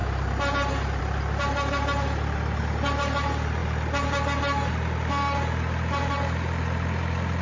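Semi-truck pulling double trailers: its diesel engine runs with a steady low drone, over which the air horn gives a series of short toots, roughly one a second.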